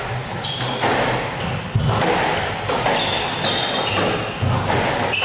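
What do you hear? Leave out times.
Squash rally: a series of sharp hits of the ball against rackets and the court walls, with several short, high squeaks of players' shoes on the wooden court floor.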